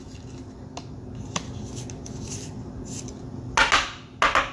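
Trading cards being handled and set down on a stack on a table mat, with soft rustling and then two pairs of sharp clicks near the end.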